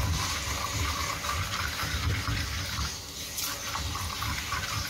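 Granite pestle pounding a wet chili-garlic paste in a granite mortar: soft, dull thuds about three a second, with a wet squelch of the paste.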